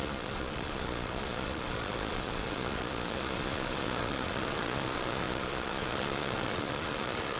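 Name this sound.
wind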